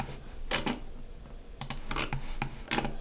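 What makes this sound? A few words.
keyboard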